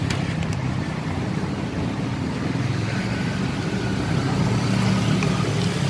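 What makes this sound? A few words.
traffic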